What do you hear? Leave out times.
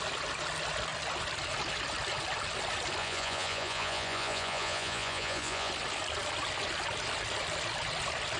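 A fast-flowing river rushing steadily over rocks, a constant even hiss of white water.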